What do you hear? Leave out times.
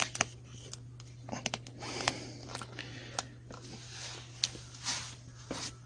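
Handling noise as power drills and other objects are moved about and set down: scattered clicks, knocks and rustles.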